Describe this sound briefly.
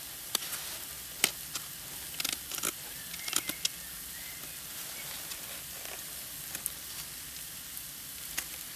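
Knife whittling wood: scattered sharp cuts and scrapes.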